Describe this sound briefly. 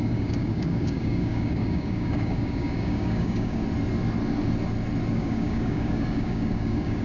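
Boeing 767-300ER's twin turbofan engines at takeoff thrust, heard inside the cabin over the wing: a loud steady drone with a high fan tone, over the rumble and light knocks of the takeoff roll.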